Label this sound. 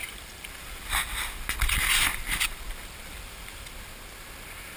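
fish splashing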